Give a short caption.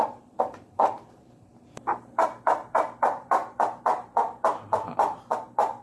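Homemade chicken-sound cup: a plastic cup with a yarn string through its bottom, the string pulled in short jerks with a wet paper towel so the cup squawks like a clucking chicken.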